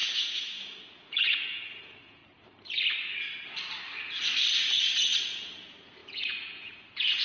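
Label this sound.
budgie chick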